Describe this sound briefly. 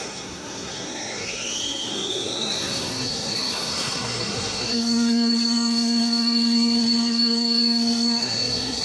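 Leadwell V-50L vertical machining centre.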